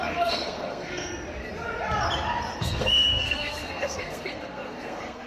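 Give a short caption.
A basketball bouncing on a wooden gym floor, repeated low knocks echoing in a large sports hall, under the voices of players and spectators.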